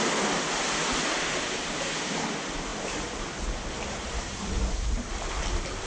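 Sea water washing and lapping inside a rock sea cave, a steady rushing hiss, with a low rumble swelling from about halfway in.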